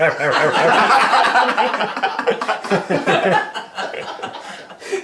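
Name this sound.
laughter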